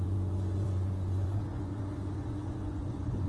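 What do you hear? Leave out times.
An engine running steadily at a constant speed, with a few sharp clicks over it.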